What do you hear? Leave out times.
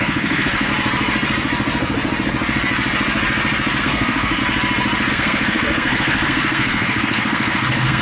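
Sawmill machinery running steadily: a constant engine-like drone with a fast, even low throb and a hiss above it.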